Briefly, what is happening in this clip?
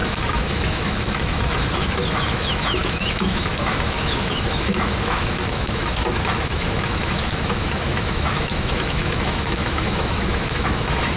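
Steady rain pattering against a window pane, mixed with scattered sharp pops and crackles of a wood fire.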